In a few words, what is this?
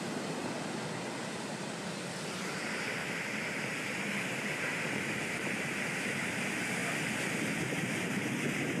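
surf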